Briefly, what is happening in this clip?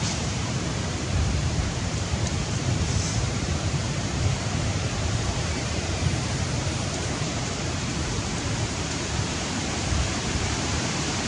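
Wind buffeting an outdoor microphone.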